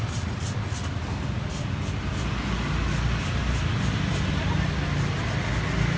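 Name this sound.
traffic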